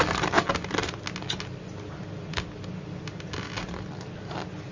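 Folded paper instruction sheet rustling and crinkling as it is handled and unfolded. The crackles are busiest in the first second, then thin out to a few scattered crinkles.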